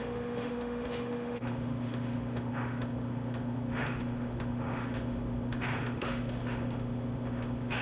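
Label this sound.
panini press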